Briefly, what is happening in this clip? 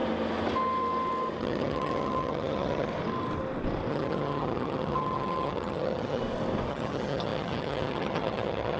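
Compact track loader's diesel engine running steadily under load as it drives and pushes dirt.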